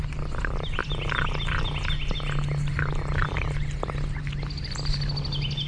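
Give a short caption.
A cat purring close to the microphone, a steady low rumble, with scattered soft clicks.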